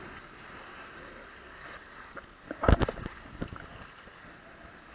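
Small waves washing onto a sandy beach under a steady hiss. About three seconds in, a quick cluster of loud knocks and rubbing from the camera being handled as it turns.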